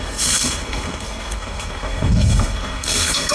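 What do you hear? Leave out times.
Hands kneading and squeezing slime packed with foam beads: irregular crackling clicks and pops from the beads, with a couple of duller squishes.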